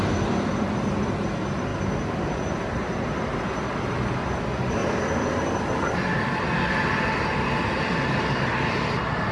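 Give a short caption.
Turbofan engines of an Embraer ERJ-145-family jet running at ground idle.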